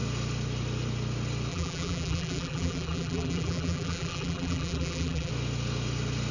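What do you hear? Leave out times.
Norton Clipper CS451 floor saw cutting asphalt with an Extreme Asphalt diamond blade. Its Honda GX390 single-cylinder petrol engine runs at a steady pitch under the blade's steady grinding hiss.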